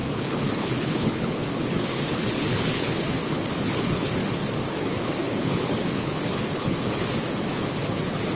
Wind in the marram grass at Newborough / Niwbwrch, recorded with a Zoom H4n recorder and Rode wind muff and tripod. Bass cut EQ applied.
Llanfairpwllgwyngyll, UK